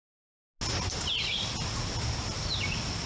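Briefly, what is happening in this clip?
Trail camera recording of woodland ambience.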